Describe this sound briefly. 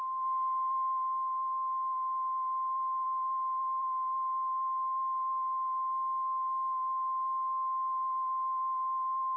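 Steady 1 kHz reference tone of a colour-bars-and-tone test signal, one unbroken pitch.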